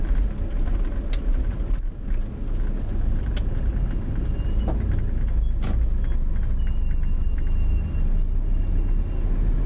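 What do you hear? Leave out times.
Steady low rumble of a moving vehicle, road and engine noise picked up by a camera riding along with it, with light rattles and ticks.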